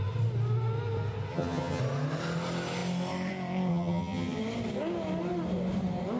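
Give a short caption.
Rally car engines at full throttle through a hairpin.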